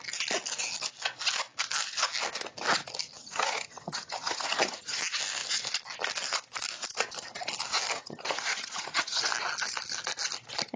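Inflated latex 160 modelling balloon rubbing and creaking under the fingers as small pinch twists are twisted into it, a run of irregular scrapes.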